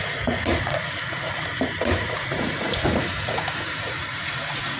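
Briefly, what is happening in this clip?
Milk with beaten egg bubbling at a gentle boil in a steel saucepan.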